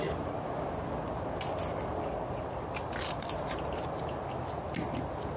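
Small clicks and crackles of plastic spice jars being opened and handled, with one sharp click about five seconds in, over steady background noise.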